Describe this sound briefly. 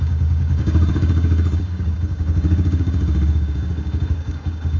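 Motorcycle engine running at idle.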